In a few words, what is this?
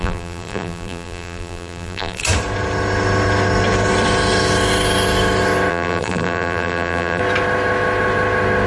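electric appliance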